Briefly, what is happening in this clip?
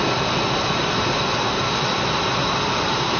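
F-22 Raptor's twin F119 turbofan engines running with a steady high whine while the jet sits and taxis, the sound jumping abruptly where the clips change.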